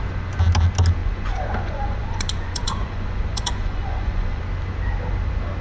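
A handful of light, sharp clicks from computer input, several coming in quick pairs, over a faint steady low hum.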